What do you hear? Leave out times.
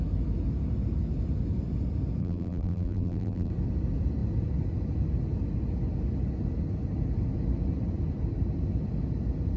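Jet airliner cabin noise heard from a window seat near the wing: the engines and airflow make a steady, loud, low rumble, with the plane low over the ground on its descent.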